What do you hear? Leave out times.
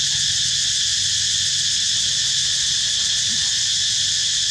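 Loud, steady, shrill chorus of insects, a dense drone in several high bands of pitch.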